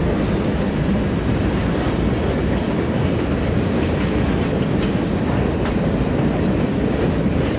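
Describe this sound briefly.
Freight train cars, centerbeam lumber flatcars and gondolas, rolling steadily past close by: a continuous rumble with the wheels clicking over rail joints.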